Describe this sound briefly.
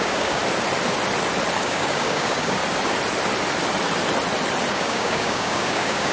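Small mountain creek.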